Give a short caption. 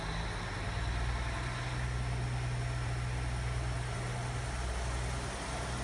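JR East KiyaE193 'East-i D' diesel track-inspection train pulling away from a station: its diesel engines run with a deep steady drone.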